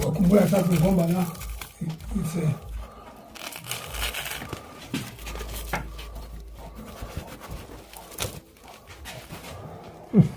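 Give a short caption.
Woven plastic roof-lining sheet crinkling and rustling as it is gripped and pulled back from the wall by hand, with the rasp of the sheet tearing.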